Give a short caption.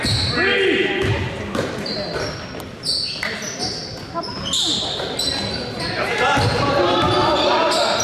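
Live basketball game in a gymnasium: a basketball dribbling and bouncing on the court amid indistinct shouting from players and spectators, echoing in the large hall.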